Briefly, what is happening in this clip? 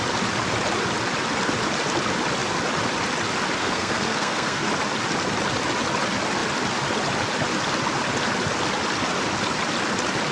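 Small, shallow natural stream running over a little cascade: a steady, unbroken rush of flowing water with no pauses.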